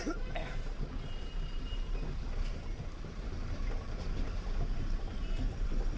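Inside the cab of a BharatBenz 4023 truck: steady diesel engine and road rumble as it rolls slowly through a turn, with a short hiss just after the start.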